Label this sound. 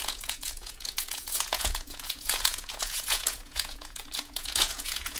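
foil wrapper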